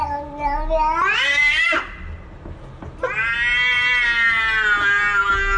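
Domestic cat yowling at another cat in a standoff. One drawn-out wail rises in pitch over about two seconds, then after a short pause comes a longer wail of about three seconds that sinks in pitch at the end.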